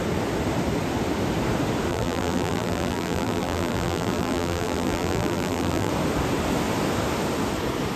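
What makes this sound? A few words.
ocean surf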